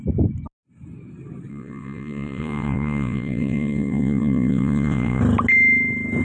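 A motor engine running and growing steadily louder, as if coming closer, with a single steady high-pitched tone sounding for about a second near the end.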